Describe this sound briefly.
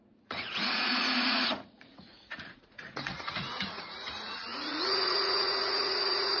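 DeWalt drill mixing mortar, its motor running in a long stretch with its pitch stepping up and down.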